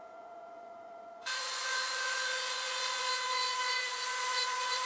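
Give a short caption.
Belt grinder running with a steady hum.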